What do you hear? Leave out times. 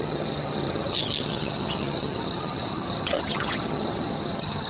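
Insects chirring in a steady, continuous high trill.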